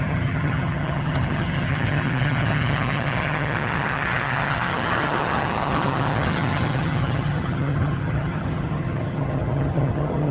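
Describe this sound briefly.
Twin-engine jet airliner on final approach passing low overhead.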